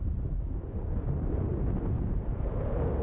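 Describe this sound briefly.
Wind rushing and buffeting over an action camera's microphone in flight under a tandem paraglider, a loud, steady low roar.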